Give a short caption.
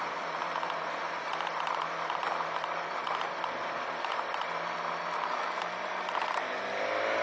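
Motorcycle engine running at low revs over cobblestones, with scattered sharp rattles and clatters from the bumpy paving.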